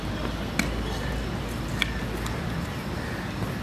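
Steady open-air background noise with a low rumble and faint voices, broken by two short, sharp clicks about a half and one and a half seconds in.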